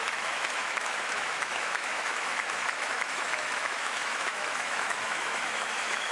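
Large crowd applauding steadily, a dense even clatter of many hands clapping.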